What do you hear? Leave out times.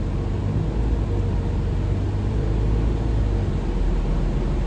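Cabin sound inside a MAN Lion's Intercity LE 13 diesel bus under way, heard from the rear seats: a steady engine drone with road rumble.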